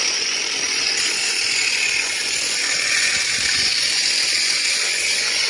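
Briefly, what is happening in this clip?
Cordless angle grinder running steadily with its disc cutting through a clay drain pipe, a continuous high grinding noise.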